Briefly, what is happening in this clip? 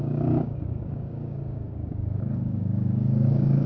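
Kawasaki Z650's parallel-twin engine through a Leo Vince EVO carbon exhaust, ridden through bends. The revs rise and fall over and over as the rider accelerates out of curves and rolls off, shifting down a gear along the way.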